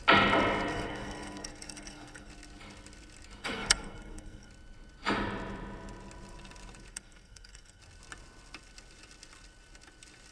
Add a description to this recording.
zoom h4n, contact microphone, Field recording of the urban ecology collaborative project with John Grzinich organized by the Museum of Art in Lodz